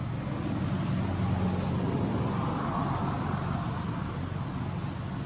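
Steady low background rumble that swells about halfway through, then eases off.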